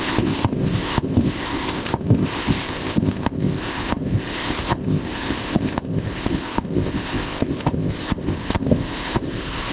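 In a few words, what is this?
fireworks cake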